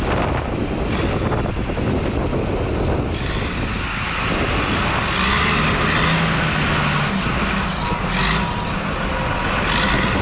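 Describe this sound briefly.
Diesel truck engine running steadily close by, with a wheel loader working nearby.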